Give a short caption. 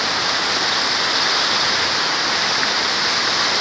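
Flood-swollen Saptakoshi River pouring through the Koshi Barrage past its concrete piers: a steady, loud rush of turbulent water.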